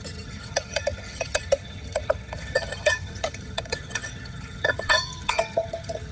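Small metal tin being worked open with a knife blade around its lid, then handled over an enamel pot: a run of sharp metallic clicks and clinks, some ringing briefly, loudest about three and five seconds in.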